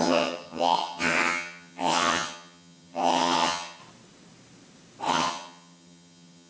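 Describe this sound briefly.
A man's heavy breathing and gasps.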